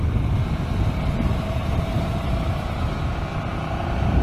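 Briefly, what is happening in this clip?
Hyosung GT650R V-twin running at cruising speed, its engine note faint under heavy wind noise on the microphone.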